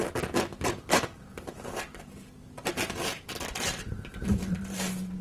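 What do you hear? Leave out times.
Irregular scratching and rubbing strokes of a painting tool working paint on a canvas.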